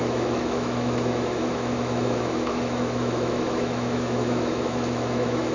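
Room tone: a steady low hum with a faint hiss, no distinct sounds.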